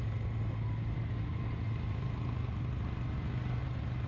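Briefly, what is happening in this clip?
Side-by-side off-road vehicle's engine running.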